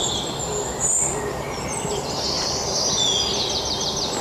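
Outdoor ambience of wild birds chirping on a wooded hillside: short high calls and gliding notes over a steady faint hiss. There is one brief louder chirp about a second in and a quick trill of rapid repeated notes near the end.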